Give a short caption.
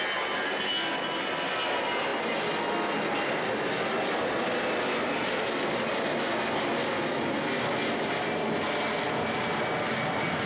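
Twin-engine jet roar from an Airbus A320-family airliner flying overhead, loud and steady. A thin engine whine slowly drops in pitch as the plane passes.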